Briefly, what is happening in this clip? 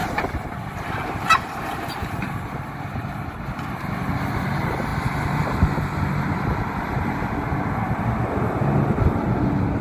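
Komatsu PC340NLC-7K excavator's six-cylinder diesel engine running as the boom and arm are worked, with scattered clanks and knocks from the machine.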